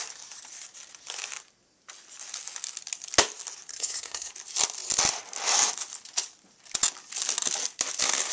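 Clear plastic shrink-wrap crinkling and crackling as hands grip and pick at the film sealed over a polystyrene tray, with a sharp click about three and a half seconds in.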